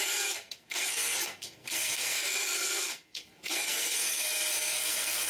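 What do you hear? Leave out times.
Electric hand drill boring into aluminium T-slot extrusion, run in a string of short bursts with brief stops and a longer final run.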